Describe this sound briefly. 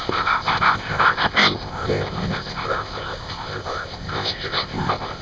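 Terriers panting rapidly close by.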